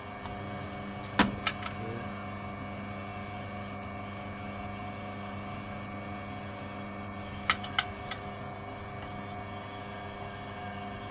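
Peugeot pillar drill's motor running steadily while an 8 mm bit drills a pilot hole in a piece of steel. Two quick groups of three sharp clicks come about a second in and again about six seconds later.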